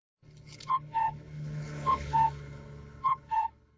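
Three pairs of short two-note whistles, the second note of each pair a little lower, spaced about a second apart over a low steady hum.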